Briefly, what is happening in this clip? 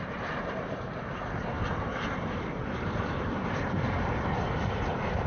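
LNER A4 Pacific steam locomotive, a three-cylinder engine, approaching at speed with its train. Its steady roar of exhaust and running gear grows louder as it draws nearer.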